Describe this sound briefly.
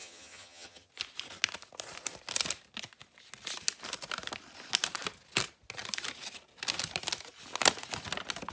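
A folded sheet of lined notebook paper being unfolded and handled, crinkling and rustling in quick dense crackles.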